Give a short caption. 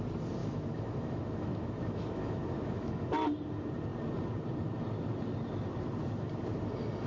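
Steady road and engine rumble inside a moving car's cabin.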